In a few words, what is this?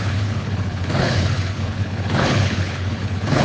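motorcycle engine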